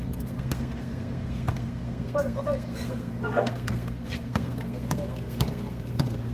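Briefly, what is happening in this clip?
A basketball bouncing on an outdoor hard court in repeated sharp thuds as players dribble and pass, with players' voices and shouts now and then, over a steady low hum.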